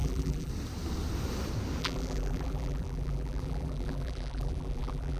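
Heavy wind rumble on the microphone and water rushing and slapping along the hull of a small open boat under way through choppy water.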